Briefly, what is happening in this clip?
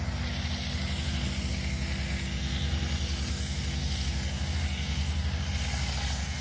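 Tank engines running as the tanks drive: a steady low drone.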